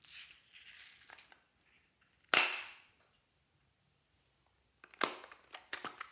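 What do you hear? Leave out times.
Small plastic cases being handled. There is a crinkly rustle.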